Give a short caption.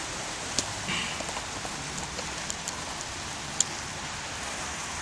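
Heavy thunderstorm rain pouring steadily, with scattered sharp ticks.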